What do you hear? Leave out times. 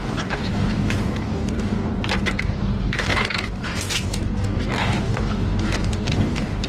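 Bottled iced coffee being stocked onto cooler shelves: frequent irregular clicks and knocks of bottles set down and slid into place, over a steady low hum.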